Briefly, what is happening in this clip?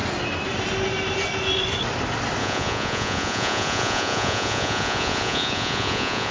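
Steady din of road traffic, with a few faint high tones coming and going.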